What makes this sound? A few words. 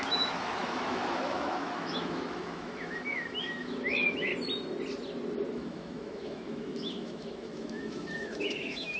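bird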